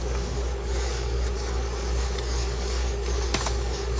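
Steady low background hum, with rustling of plastic wrapping and cardboard as a carburetor is lifted out of a shipping box, and two light clicks near the end.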